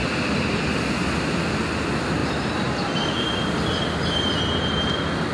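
Odakyu commuter train pulling into the platform and braking to a stop: a steady rumble of the cars rolling past, with a faint high brake squeal a few seconds in as it halts.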